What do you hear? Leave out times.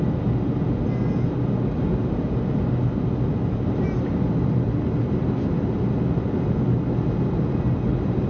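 Airliner cabin noise in flight: a steady low hum and rush of engine and airflow noise, unchanging throughout.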